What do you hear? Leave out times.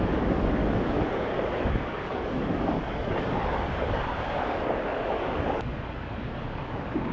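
Steady rushing wind and water noise on an outside vehicle-mounted camera's microphone as an off-road vehicle drives a flooded trail.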